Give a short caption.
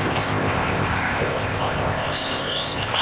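Open-air ambience: a steady low outdoor noise with small birds chirping now and then.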